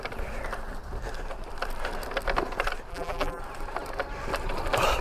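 E-bike rolling over bumpy grass and a dirt path. Tyre noise and a steady low rumble run under many small clicks and rattles from the bike as it jolts over the rough ground.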